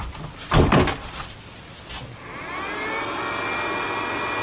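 An AP300 lithium-ion battery clunks into a Stihl battery charger in two knocks. About two and a half seconds later the charger's cooling fan starts with a rising whine and settles into a steady high-pitched whir, the sign that charging has begun.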